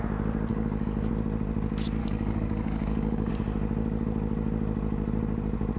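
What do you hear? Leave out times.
Motorcycle engine idling steadily at a standstill.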